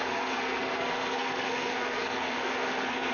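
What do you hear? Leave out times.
Clausing Colchester 21-inch geared-head lathe running under power.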